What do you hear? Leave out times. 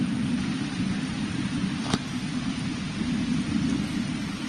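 Thunderstorm.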